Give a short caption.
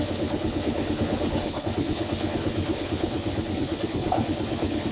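Steady mechanical hum of a running machine.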